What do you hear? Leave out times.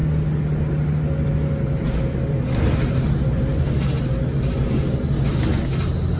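The Cummins ISL9 diesel engine and ZF EcoLife automatic transmission of a 2011 Orion VII 3G transit bus, running under way.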